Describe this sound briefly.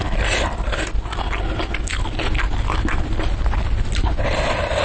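Close-miked chewing and crunching of a mouthful of rice and raw vegetables.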